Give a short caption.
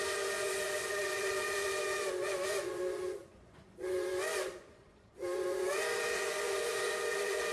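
Steam train running with a steady rumble.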